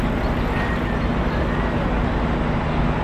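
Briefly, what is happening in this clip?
City street traffic: a steady hum of vehicle engines and tyre noise.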